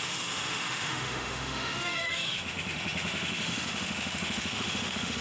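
Road traffic noise on a town street, with a vehicle horn sounding briefly about two seconds in; after an abrupt change the noise goes on with a rhythmic low pulsing.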